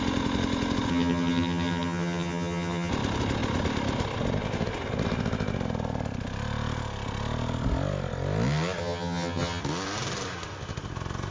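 Dirt bike engine running on a trail, steady at first, then the throttle is opened and closed several times in the last few seconds, the pitch rising and falling with each blip.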